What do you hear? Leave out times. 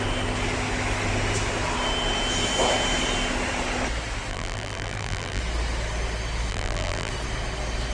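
Steady low engine rumble of vehicles around a building site.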